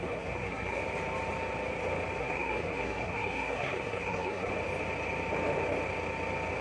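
Forklift engine idling steadily, with a steady whine over its low hum and a light knock about four and a half seconds in.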